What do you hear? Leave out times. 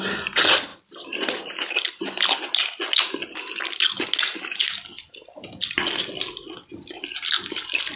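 A knife cutting and gloved hands tearing apart a cooked lamb neck on a wooden board. Wet squelching and tearing of meat, with many sharp clicks coming in clusters.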